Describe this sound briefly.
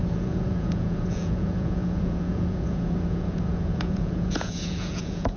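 Steady low hum with a constant low tone and a low rumble beneath it.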